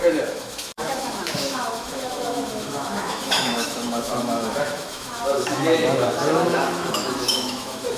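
Serving spoons and plates clinking against metal trays and ceramic bowls as food is scooped at a buffet, a few sharp clinks standing out over voices in the room.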